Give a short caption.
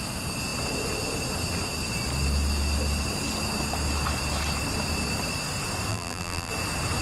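Two cats eating dry kibble from a plastic tub, with a few faint scattered crunches and clicks. A steady high-pitched hum runs underneath.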